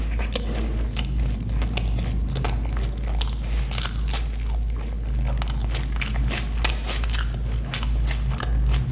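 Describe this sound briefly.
Close-miked eating: a run of short, crisp crunching bites and chewing. A steady low hum runs underneath.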